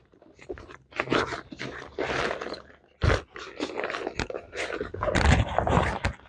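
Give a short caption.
Irregular rustling and crinkling of a packraft's black coated-fabric seat as it is pulled out of the hull and folded by hand.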